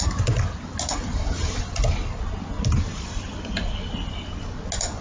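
Typing on a computer keyboard: scattered, irregular keystrokes with gaps between them.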